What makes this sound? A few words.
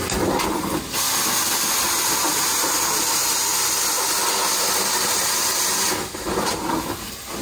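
carpet cleaner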